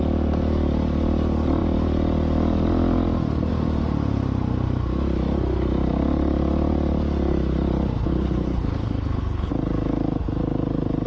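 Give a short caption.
Off-road trail motorcycle's engine running hard while riding a rough dirt track, its pitch dropping and rising several times with throttle and gear changes.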